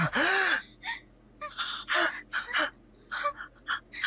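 A sharp gasp with a brief rising-and-falling cry, followed by several short, ragged breaths: an anime character's shocked gasping and panting.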